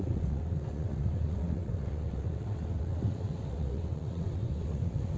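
A steady low rumble, heavy in the bass, with a faint hiss above it.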